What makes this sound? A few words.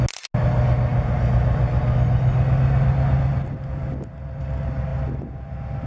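diesel locomotive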